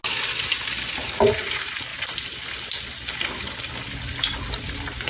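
Battered jeon frying in oil on a griddle: a faint, steady sizzle with scattered small pops. A short, brief sound stands out about one and a half seconds in.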